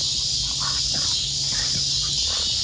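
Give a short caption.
Steady chorus of insects, a continuous high buzz, over a faint low hum. Scattered short huffs and scuffles come from two dogs play-wrestling on grass.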